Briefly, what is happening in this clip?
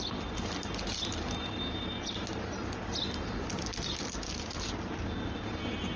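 Foil wrapper of a chocolate-coated wafer bar crinkling and being torn open in the hands, in short scattered crackles over a steady low hum.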